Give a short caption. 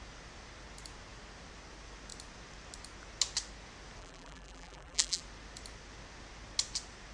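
Scattered sharp clicks from a computer mouse and keyboard being worked, a dozen or so spaced irregularly, several in quick pairs, over a low steady hum.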